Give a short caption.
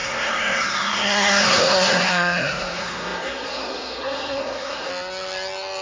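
Control-line stunt model airplane buzzing steadily as it flies circles on its lines.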